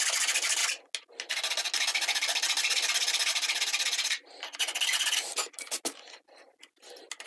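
A hand file rasping back and forth in a square hole cut in a plastic shifter bezel, truing the hole to size. It is heard as two long runs of filing, then a few short strokes, and it stops about two-thirds of the way through.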